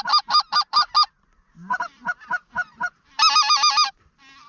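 Loud goose calling: quick runs of short honks and clucks, about six a second, in a burst at the start and another about three and a half seconds in, with scattered calls between and fainter ones near the end.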